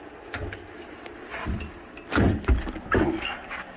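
Handling noise from tools and gear on a metal air-handler cabinet: a handful of separate knocks and metallic rattles, the loudest a little past halfway.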